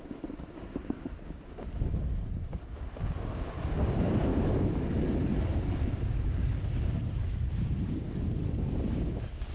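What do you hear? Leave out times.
Wind rushing over the camera microphone and a snowboard's base and edges scraping across groomed snow while riding downhill.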